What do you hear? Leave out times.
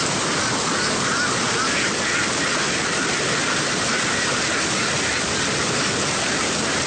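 A large flock of domestic laying ducks quacking all at once, a steady, dense din of overlapping calls.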